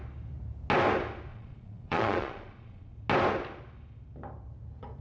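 Wooden mallet striking hard onto a small object held on a wooden table: three loud blows a little over a second apart, each ringing away over about half a second. Two much lighter knocks follow near the end.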